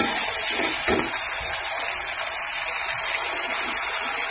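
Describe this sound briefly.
Curry base of spices and tomato frying and bubbling in oil in a kadai: a steady sizzle, with a few sharp spatula clicks against the pan.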